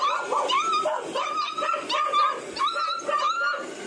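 A young puppy crying in a rapid string of short, high-pitched whines and yelps, many rising in pitch at the start, as it is held and turned over.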